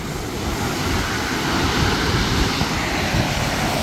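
Sea surf breaking and washing ashore, with wind rumbling steadily on the microphone.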